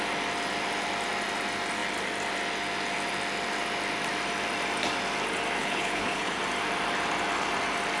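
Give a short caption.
Steady running noise of aquarium equipment: water moving and a pump's faint hum.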